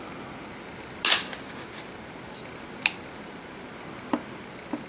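Diagonal cutters snipping through a stiff 22-gauge coil wire lead, a single loud, sharp snap about a second in, followed by a smaller click and a couple of faint clicks.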